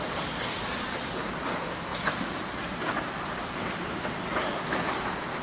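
Steady machine noise from an automatic multi-iron soldering robot and the factory machinery around it, with a few light clicks.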